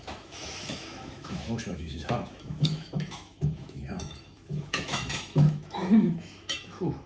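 Knife and fork clinking and scraping on china dinner plates as food is cut and eaten, in irregular short strokes, with a few brief voice sounds mixed in.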